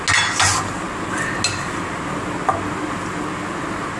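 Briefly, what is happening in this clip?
A spoon clinking and scraping against a glass bowl and a glass jar as ground spice is spooned into the jar: a few sharp clinks.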